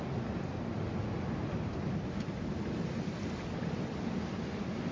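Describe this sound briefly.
Ocean surf washing in and breaking against a boulder rock wall in a steady rush that swells now and then, with wind buffeting the microphone.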